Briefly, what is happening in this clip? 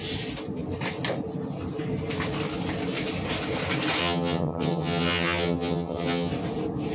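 Tissue paper rustling and crumpling in the hands as something is wiped with it.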